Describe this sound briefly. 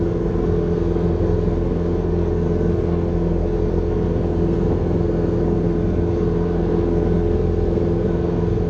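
Grumman Tiger's four-cylinder Lycoming O-360 engine and propeller droning steadily at power in flight, heard inside the cabin.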